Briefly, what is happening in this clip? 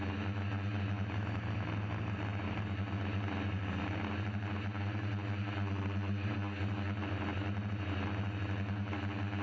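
DJI F450 Flame Wheel quadcopter's DJI 2212 motors and propellers, heard up close from the GoPro mounted on the craft: a loud, steady hum.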